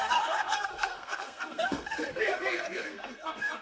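Laughter from several people at once, a dense mix of chuckles, cut off abruptly near the end.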